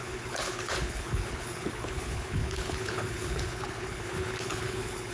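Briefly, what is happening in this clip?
Puppies playing over toys: scuffling, claws and paws on a hard floor, toys rustling, and short high squeaks, over a steady low hum.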